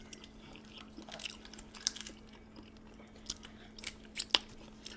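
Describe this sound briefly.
Close-miked chewing and wet mouth sounds of someone eating boiled seafood, with scattered small clicks.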